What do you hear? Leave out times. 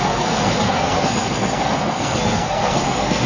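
Freight train of container wagons rolling past, a steady noise of steel wheels running on the rails.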